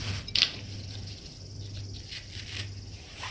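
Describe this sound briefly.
Plastic toy building bricks being set down and pressed together on sand: scattered clicks, scraping and crunching.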